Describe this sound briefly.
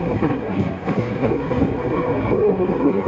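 Dutch NS double-deck electric train rolling out over a set of switches: a steady rumble with irregular wheel clicks across the points and rail joints, and thin, drawn-out squealing tones from the wheels on the curves.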